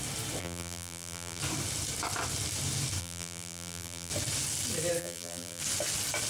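Chopped ginger and green chillies sizzling in hot oil in a nonstick frying pan, stirred with a wooden spatula that clicks against the pan now and then. The sizzling grows louder in the second half.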